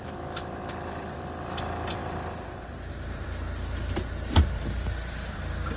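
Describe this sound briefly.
1996 Mitsubishi Minicab kei truck cab.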